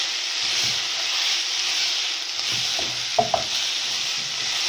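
Minced beef sizzling steadily as it fries in a pot while being stirred with a wooden spoon. Two sharp knocks of the spoon against the pot come about three and a half seconds in.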